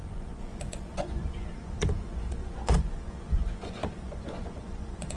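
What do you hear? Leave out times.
Scattered computer keyboard keystrokes and mouse clicks, a few at a time.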